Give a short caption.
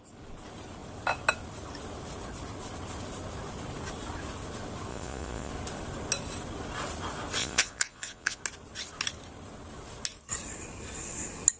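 A wire balloon whisk stirring flour and a thick yeast starter in a glass mixing bowl: a steady scraping rustle with scattered clinks of the wires against the glass.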